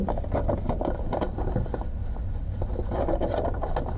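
Plastic bags of diamond-painting drills crinkling and a sheet of paper rustling as they are handled: a string of irregular crackles and taps over a steady low hum.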